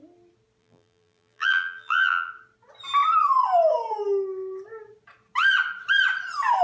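Golden retriever howling: twice, two short sharp yips lead into a long howl that falls steadily in pitch.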